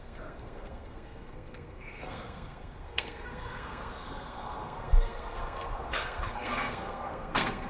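Cable lat-pulldown machine being worked: the weight stack slides on its guide rods and the cable runs over the pulleys, with one dull low thump about five seconds in and several sharp clinks of the stack later on.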